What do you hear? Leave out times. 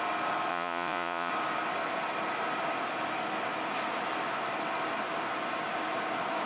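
Dainichi DL65 CNC lathe running with its spindle turning: a steady mechanical whine and hum.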